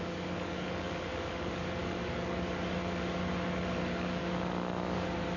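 Steady electrical mains hum with hiss on an otherwise empty sound track, with no other event.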